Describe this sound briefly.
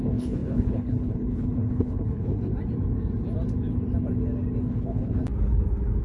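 Cabin noise of a Boeing 737 MAX 8 taxiing: a steady engine rumble with a constant hum.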